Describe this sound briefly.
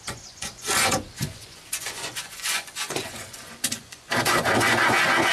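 Hand saw cutting through a wooden pole in quick back-and-forth strokes.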